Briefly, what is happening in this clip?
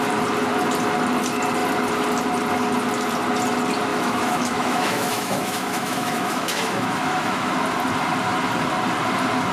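Hot oil bubbling and sizzling in a commercial deep fryer as blue corn tortilla pieces fry into chips, over a steady machine hum, with a few brief knocks.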